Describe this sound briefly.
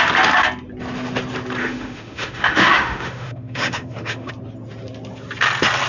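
Hard objects being handled: irregular clattering, knocks and scrapes.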